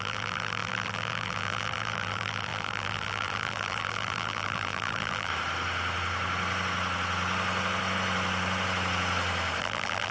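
Full-size pickup truck's engine running steadily as it tows a travel trailer slowly along a dirt trail, getting louder from about six seconds in and easing off just before the end.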